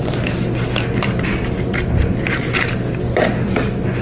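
Small clicks and light rustling of a paperboard product carton being opened by hand and a tube of healing balm slid out of it, with two sharper ticks about three and a half seconds in.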